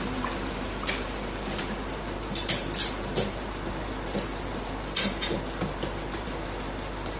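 A crow's bill clicking and tapping as it pecks at a treat held under its foot on a metal ledge: a few scattered sharp clicks, a quick cluster of them about three seconds in, and the loudest tap a little past five seconds.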